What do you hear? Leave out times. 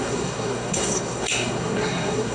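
A metal fork shredding cooked chicken breasts on a plate, with scattered clinks and scrapes against the plate.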